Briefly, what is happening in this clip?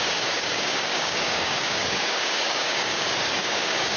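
Heavy thunderstorm rain pouring down steadily, a dense even hiss of a summer cloudburst.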